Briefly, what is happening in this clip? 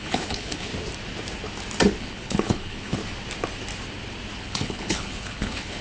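Foil-wrapped trading card packs being handled and dealt into two piles.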